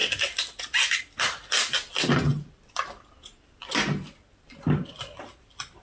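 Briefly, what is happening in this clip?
Fresh artichoke being peeled with a small knife: an irregular series of crisp snaps and cuts as the tough outer leaves are pulled off and trimmed, with a few duller knocks among them.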